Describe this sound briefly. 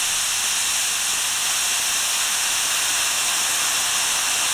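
Jet Central Rabbit model gas turbine running steadily at about 121,000 RPM: an even jet hiss with a steady high band, no change in pitch or level. It is being held at constant throttle to check for surging, which does not show here.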